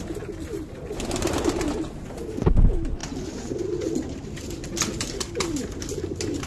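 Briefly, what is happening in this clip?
A flock of domestic pigeons cooing continuously while they feed on scattered grain, with sharp clicks and short rustles from pecking and wing flaps.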